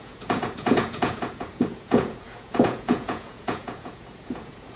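Dry-erase marker writing on a whiteboard: an irregular run of faint short strokes and taps.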